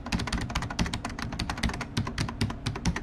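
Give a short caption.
Computer keyboard typing.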